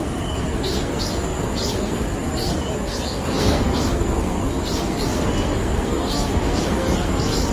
Koto island, Taiwan - Birds and the waves
Birds singing, Sound of the waves
Zoom H2n MS +XY
Taitung County, Taiwan